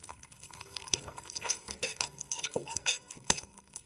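A metal spoon stirring and scraping thickening glue slime around a ceramic bowl, with irregular clicks and scrapes of the spoon against the bowl.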